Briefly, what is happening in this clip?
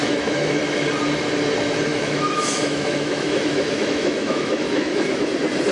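Freight cars of a long manifest train (covered hoppers, flatcars and tank cars) rolling steadily past, their steel wheels rumbling on the rail and clicking rapidly over the joints.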